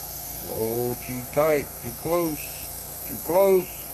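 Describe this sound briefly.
Airbrush spraying paint through mesh netting onto a wooden lure to lay a scale pattern.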